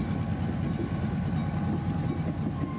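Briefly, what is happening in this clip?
EMD SW1500 switcher's 12-cylinder diesel engine working under load as it pulls a heavy train of loaded covered hoppers: a steady engine drone with the rumble and clack of wheels over the rails.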